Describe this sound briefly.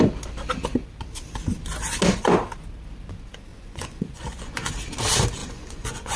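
Cardboard and paper being handled: hands rub and press a glued kraft card strip down onto a cardboard box so it sticks, in irregular scraping, rustling strokes.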